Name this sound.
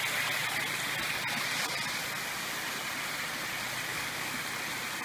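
stream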